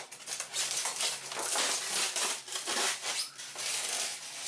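Hands rummaging in a polystyrene packing tray and pulling out hard plastic food processor parts: dense rubbing and scraping of polystyrene with a run of small plastic clicks and knocks.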